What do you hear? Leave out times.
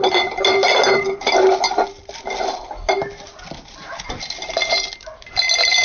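Glass jars clinking as they are set down on a stone tabletop and knocked together, with the light clatter of dried apple slices and berries dropped into them.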